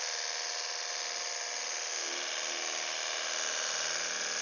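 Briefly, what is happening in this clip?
A 48 V cordless battery pressure washer running steadily: its small motor and pump whine, with the hiss of the water spray from a 40-degree nozzle hitting car panels. It is a low-pressure unit, which the owner puts at about 20–30 PSI.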